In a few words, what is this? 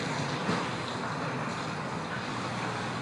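background noise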